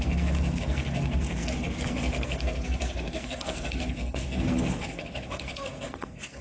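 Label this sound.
dog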